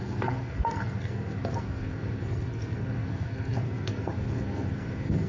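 Close-up eating sounds of a person chewing fried fish: soft wet smacks and a few sharp clicks, the loudest about half a second in, over a low steady hum.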